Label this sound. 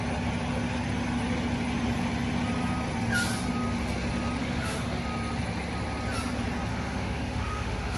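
fire truck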